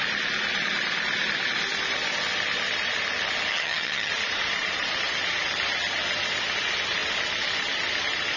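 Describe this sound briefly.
Vertical band sawmill running steadily, its blade sawing through a squared teak beam with an even, continuous whine and hiss.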